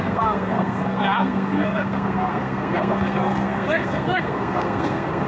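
Indistinct shouts and calls from soccer players on the field during play, over steady outdoor background noise. A steady low hum runs under them and fades out past the middle.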